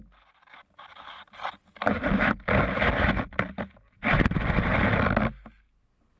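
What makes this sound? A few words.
skis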